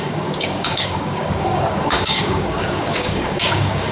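A metal spoon stirring thick yogurt raita in a stainless steel bowl, clinking against the bowl in scattered, irregular light ticks.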